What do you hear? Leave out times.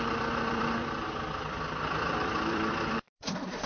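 Truck engine running steadily.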